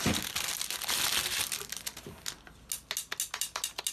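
Clear plastic packaging crinkling and rustling as it is handled, followed about three seconds in by a quick run of sharp clicks, several a second.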